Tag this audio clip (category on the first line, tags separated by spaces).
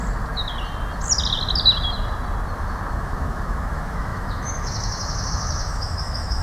Soundscapes > Nature
raspberry-pi soundscape phenological-recording